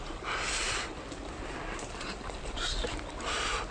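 A person breathing audibly in three short breathy puffs over a steady low rumble, with a few faint clicks.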